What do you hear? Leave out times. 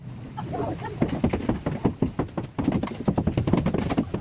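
Hammer blows chipping old concrete and render off a hollow-block wall, a fast, irregular run of knocks with rubble clattering down.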